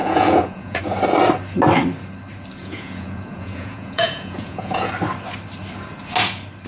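Metal spoon stirring a moist rice and chopped-vegetable filling in a large ceramic bowl: soft scraping with clinks of spoon on bowl, two sharp ones in the second half.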